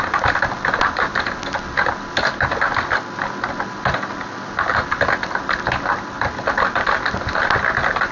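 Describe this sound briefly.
Typing on a computer keyboard.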